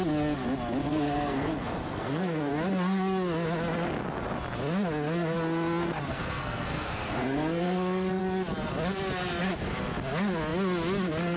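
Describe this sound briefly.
125cc two-stroke motocross bike engine under racing throttle: it revs up and drops back several times, with a few held stretches at high revs.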